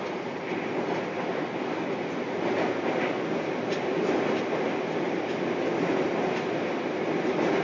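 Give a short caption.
Running noise inside a motor car of a JR Kyushu 303 series electric train: wheels rolling on the rails with scattered rail-joint clicks.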